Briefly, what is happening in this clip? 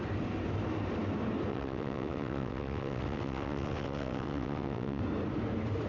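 Amtrak Auto Train Superliner bilevel passenger cars rolling past close by: a steady, loud rumble and rattle of steel wheels on the rails.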